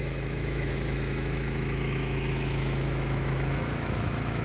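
Small gasoline engine running steadily, its note changing about four seconds in.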